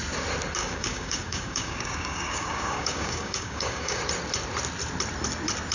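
Palette knife mixing oil paint on a palette: a run of light clicks, about four a second, as the blade taps and presses through the paint. It starts about half a second in and stops near the end.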